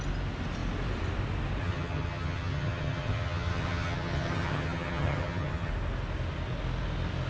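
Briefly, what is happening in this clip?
Diesel engines of John Deere farm tractors running as they drive past in a line. The sound swells each time one passes close.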